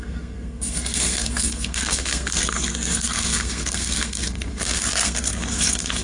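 Thin plastic packaging bags crinkling and rustling as they are picked up and handled, beginning about half a second in, over a steady low hum.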